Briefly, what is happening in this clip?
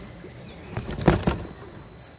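RC rock crawler's electric motor and drivetrain whirring as it drives over rocks and mud, the pitch rising and falling with the throttle.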